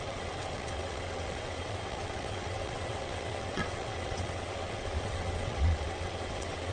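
Vegetables stir-frying in a stainless steel frying pan: a steady low hum under a quiet sizzle, with the spatula clicking against the pan about three and a half seconds in and again near the end.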